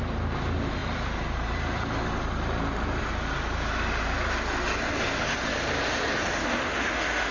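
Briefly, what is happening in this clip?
Eurocopter EC135 rescue helicopter's rotor and turbines, a steady heavy rumble growing louder as the helicopter comes in and descends to land on the helipad.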